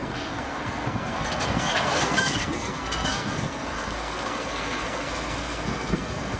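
Slow street traffic: vans and a car driving past at low speed, engines running and tyres on the road, a little louder about two and a half seconds in.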